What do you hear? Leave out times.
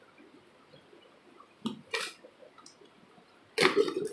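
Bubble wrap and thin plastic sheeting crinkling and rustling as they are handled and pulled away.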